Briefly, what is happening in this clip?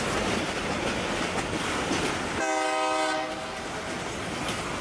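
Freight cars rolling past at close range, their wheels clicking and rumbling over the rail joints.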